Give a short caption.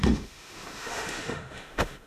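Kayak pedal drive with flipper fins being pulled out of its hull well, giving irregular plastic knocks and clunks.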